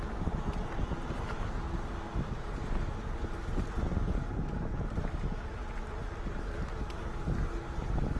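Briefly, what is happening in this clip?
Wind buffeting the microphone of a camera mounted on a moving electric bike, a steady rumbling rush, with a thin hum that fades in and out.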